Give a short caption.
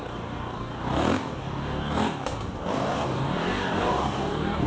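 Quad (ATV) engine running at speed, its note stepping and sliding up and down with throttle and gear changes, with wind rushing over the helmet-mounted microphone.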